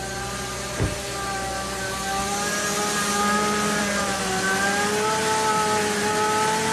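Supercharged Subaru FB25 flat-four engine running just after startup, the Eaton M65 supercharger's whine heard as a set of steady tones that waver slightly in pitch, more muted with the new intake baffle fitted. Two sharp knocks, about half a second in and near the end.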